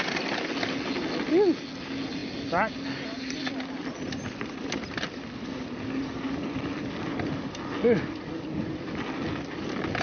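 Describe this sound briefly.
Mountain bike descending a fast dirt trail: steady tyre and wind noise, with sharp knocks and rattles from the bike over bumps and a few brief squeaks.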